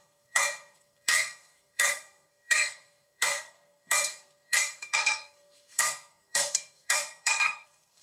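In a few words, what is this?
hammer and anvil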